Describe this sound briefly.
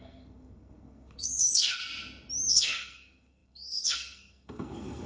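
Baby macaque giving three short high-pitched squealing calls in quick succession.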